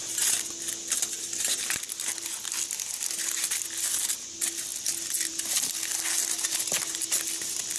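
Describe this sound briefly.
Aluminium foil crinkling and crumpling as it is wrapped and pressed by hand around a squash plant's stem.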